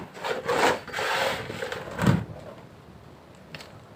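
Hands working potting soil around a transplanted plant in its pot: rustling and rubbing, with one soft thump about two seconds in.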